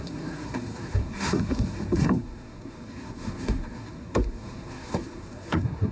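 A plywood cabinet knocking and scraping against a van's floor and wall as it is shifted and pressed into place. A series of sharp wooden knocks, the loudest about two, four and five seconds in.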